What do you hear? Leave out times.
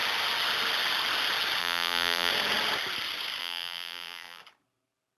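Electric jigsaw cutting through a steel threaded rod clamped in a vise, a really loud steady run with the volume turned down in the recording.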